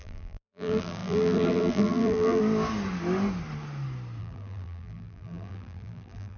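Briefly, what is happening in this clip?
Off-road vehicle engines revving up and easing off under load in several short takes, each cut off abruptly. The first is a 2020 Land Rover Defender climbing a rutted sandy track with its tyres digging into the sand.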